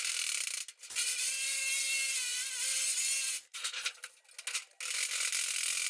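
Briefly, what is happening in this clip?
Galvanized sheet-metal ductwork being assembled, played back fast-forward: a drill whining in wavering bursts and sheet metal rattling and clattering. The sound runs in many short segments with abrupt cuts between them.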